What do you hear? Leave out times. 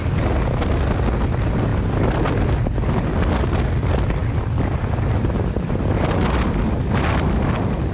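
Wind buffeting the camera microphone on a speedboat under way at speed, over a steady low rumble of the boat and rushing water.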